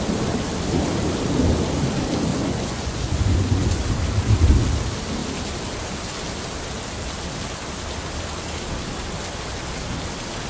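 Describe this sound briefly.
Steady rain hissing with rolls of thunder.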